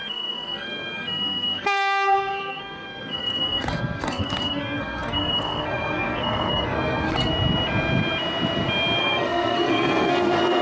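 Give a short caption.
Level crossing warning bell ringing steadily in an alternating two-note pattern.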